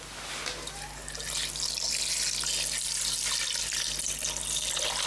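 Water poured from a plastic jug into a pressure cooker full of meat and whole spices, splashing steadily as the pot fills. The pour picks up about half a second in and stops just before the end.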